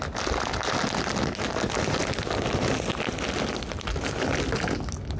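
Close crinkling and crackling of a plastic bag of oyster crackers as it is torn open and handled, with the small crackers rattling and pattering as they are tipped out into a cup of soup. There is a short lull about four and a half seconds in.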